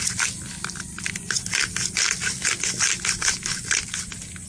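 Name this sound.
pepper grinder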